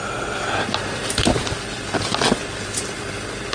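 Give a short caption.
A kitten pouncing at and batting a hanging toy on a bed: faint scattered taps and soft rustles of paws and bedding.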